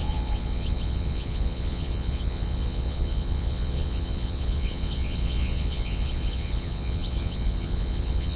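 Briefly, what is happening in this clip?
A steady, high-pitched dawn chorus of insects such as crickets fills the air without a break, with a few faint bird chirps scattered over it.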